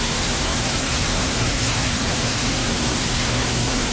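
Steady hiss with a low, even hum underneath: background room tone with no distinct event, apart from one faint click just after the start.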